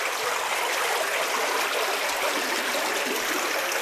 Neufchef, France - Walking in the mine
Longly walking in the underground iron mine, along a stream. Water is going into a flooded area. This stroll is intended to show how the atmosphere is into the mine.